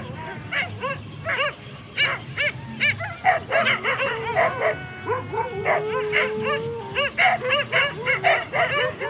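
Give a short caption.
A group of dogs barking and yapping rapidly and continuously, with drawn-out, wavering cries mixed in.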